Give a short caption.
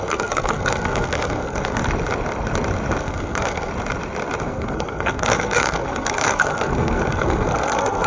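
Wind and road noise from a fast electric-bike ride, with a steady whine from the EasyMotion Nitro Cross's electric assist motor.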